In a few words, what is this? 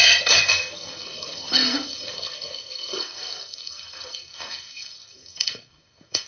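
spoon and pot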